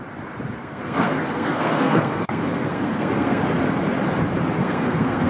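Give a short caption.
Ocean surf breaking and washing, with wind buffeting the microphone; the sound shifts abruptly a few times where the footage is cut.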